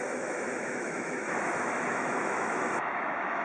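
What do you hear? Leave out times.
Airbus A380 jet engines running as the airliner taxies and rolls along the runway, loud and steady.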